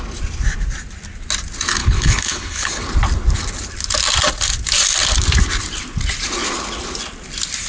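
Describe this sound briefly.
Crinkling and rustling handling noise in two long spells.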